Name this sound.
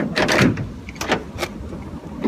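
tailgate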